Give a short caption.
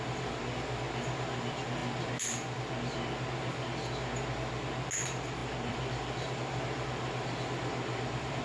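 A cockatoo tapping and rattling a small metal bell held in its beak: two single sharp clicks.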